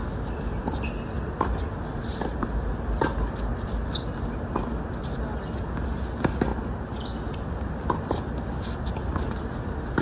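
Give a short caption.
Tennis balls struck back and forth in a steady baseline rally on a hard court.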